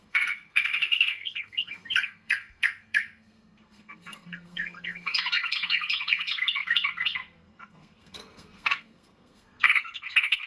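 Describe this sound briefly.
Caged yellow-vented bulbul (trucukan) singing loudly and persistently: long phrases of rapid, chattering notes with short pauses between them.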